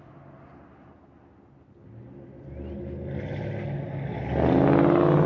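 Mercury Grand Marquis 4.6-litre V8, running on newly fitted replacement ignition coils, pulling away under hard acceleration. After a faint low rumble, the engine note rises in pitch and grows louder from about one and a half seconds in, and is loudest near the end.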